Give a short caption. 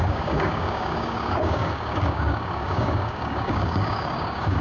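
Automated side-loader garbage truck running, its hydraulic arm gripping, lifting and tipping wheeled waste carts. A steady engine-and-pump sound runs under repeated clunks and knocks.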